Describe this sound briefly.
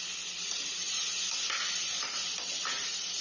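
Diced calabresa sausage sizzling steadily as it fries in a metal pot.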